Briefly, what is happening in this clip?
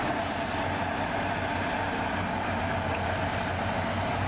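Heavy 12-wheel dump trucks' diesel engines running steadily while their tipper beds are raised to dump soil, with a bulldozer working nearby.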